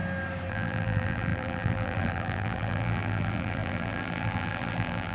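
Crawler excavator's diesel engine running at a steady idle: an even, low drone.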